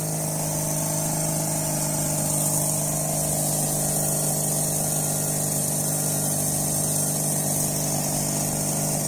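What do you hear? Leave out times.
Mazda RX-8's two-rotor Renesis rotary engine running loud and steady at cold-start idle, heard close up in the engine bay.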